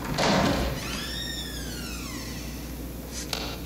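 A hospital room door being opened: a thump of the latch about half a second in, then a drawn-out hinge creak that rises and falls in pitch, and a sharp click near the end.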